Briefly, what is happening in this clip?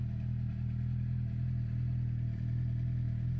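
Suzuki GSX-R 750's inline-four engine idling steadily after a cold start, through a Yoshimura slip-on exhaust.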